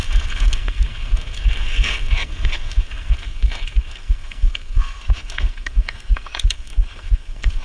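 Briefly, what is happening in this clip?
Mountain bike riding fast down a dirt trail: wind buffeting the handlebar-mounted camera's microphone as a steady low rumble, with tyre noise on the dirt and the bike rattling and knocking over bumps.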